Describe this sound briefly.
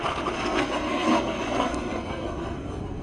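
Aero L-39 Albatros jet trainer flying past.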